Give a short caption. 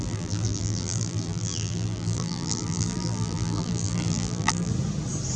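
Outdoor background sound.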